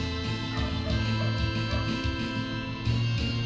Dawu St., Dawu Township, Taitung County - Tribal evening
Karaoke, Traffic sound, Dog barking, Tribal evening